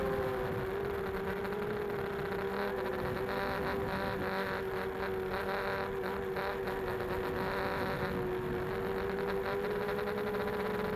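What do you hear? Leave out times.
Four RCX H1806 2400kv brushless motors of a 250-size FPV quadcopter spinning Gemfan 5x3 props in flight: a steady, high motor-and-prop whine over a rushing noise, heard from on board.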